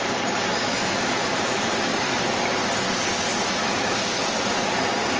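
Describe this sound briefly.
Glass-bottle bottling line running: a steady, dense din of glass bottles rattling and clinking along the conveyors and filling machinery.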